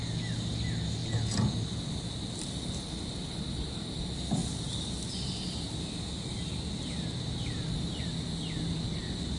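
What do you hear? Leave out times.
Metal grill tongs clicking and scraping against a grill grate a few times while the meat is turned.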